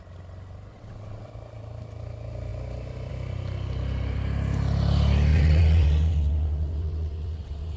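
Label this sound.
motorcycle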